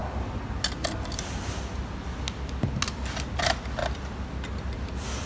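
Screwdriver clicking and tapping against the metal housing of a battery-powered LED uplight as its screws are worked loose, a handful of separate clicks, then a short scraping rustle near the end as the housing is pulled apart.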